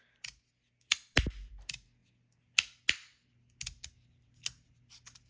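Aluminium magnetic fidget slider clicking sharply as its strong magnets snap the sliding plates into place, in irregular clicks with the loudest about a second in.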